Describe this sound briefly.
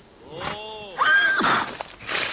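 A horse whinnying several times, each call arching up and down in pitch.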